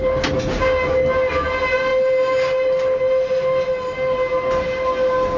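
Class 101 diesel multiple unit heard from on board: a steady high-pitched whine with overtones over the low rumble of the diesel engines, which drops away about one and a half seconds in, with a few scattered clicks and knocks.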